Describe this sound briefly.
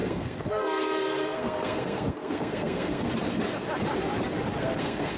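Passenger train heard from aboard a car: a steady rumble and clatter of wheels on the rails.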